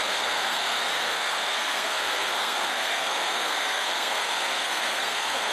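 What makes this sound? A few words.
TV static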